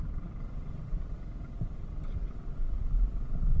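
Uneven low wind rumble on the microphone aboard a small outrigger boat at sea, with a faint steady hiss and a few light knocks.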